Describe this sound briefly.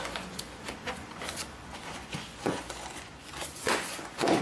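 Irregular hard-plastic clicks, knocks and scrapes from an engine's air cleaner housing being handled: the intake duct worked loose and the housing lid lifted off to expose the air filter.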